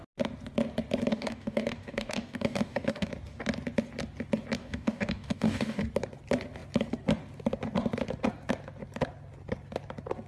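Golden retriever puppy chewing and gnawing on a toy close to the microphone: a fast, irregular run of clicks and smacks.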